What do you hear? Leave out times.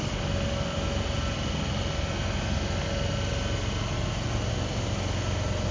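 NSW V set intercity double-deck electric train running at the platform: a steady low mechanical hum with a faint steady whine above it.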